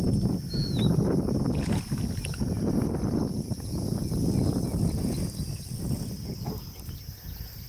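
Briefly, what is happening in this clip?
Water sloshing and swirling around the legs of an angler wading waist-deep while playing a carp, swelling and fading in long waves.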